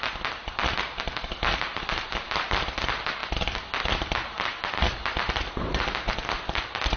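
Fireworks display: a dense, irregular run of bangs and crackling from bursting shells, several a second, with no let-up.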